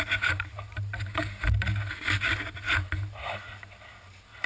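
Rubbing and knocking handling noise from a camera mounted on a paintball marker as the player moves and grips the gun, over an uneven low rumble, with a few sharp knocks scattered through.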